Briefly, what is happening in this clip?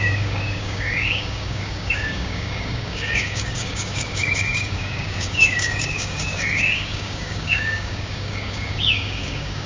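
Garlic grated on a flat metal hand grater over a ceramic plate: short runs of scraping strokes, with many short high chirps throughout and a low steady hum in the background.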